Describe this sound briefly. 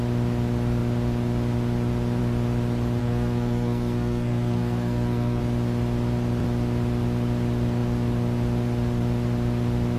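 Steady low electrical hum with a stack of overtones, over a faint hiss.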